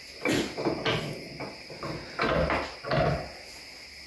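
Several knocks and short scrapes of a cast-iron lathe compound slide being handled and set down in the jaws of a bench vise, spread through the few seconds.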